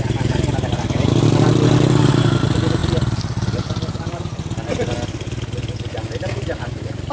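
A motor vehicle engine running, swelling to its loudest about one to two seconds in and then fading back down.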